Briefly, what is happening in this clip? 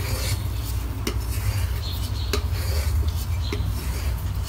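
Knife blade being stropped on a leather strop charged with 0.5-micron diamond spray.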